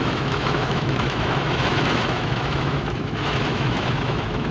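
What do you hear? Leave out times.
Heavy rain drumming on a car's roof and windscreen, heard from inside the moving car over a low engine hum.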